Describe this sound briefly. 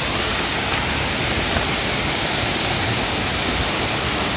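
Waterfall's falling water making a steady, even rush.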